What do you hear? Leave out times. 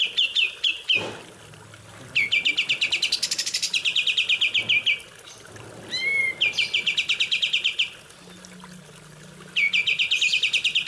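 Kapas tembak songbird singing.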